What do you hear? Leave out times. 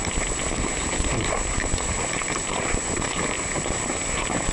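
Footsteps of several people walking on a dirt track strewn with dry leaves.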